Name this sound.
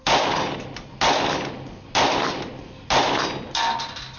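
rifle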